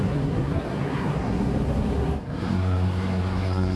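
Busy city street traffic: a dense wash of passing vehicle and engine noise. About two and a half seconds in it dips briefly, and a steady low engine hum takes over.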